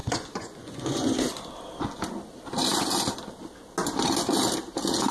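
A person chewing crispy oven-baked seasoned potato wedges close to the microphone, crunching in irregular bursts, with a loud spell near the end.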